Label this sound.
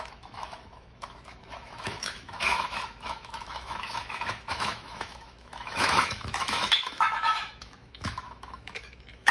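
toy kitchenware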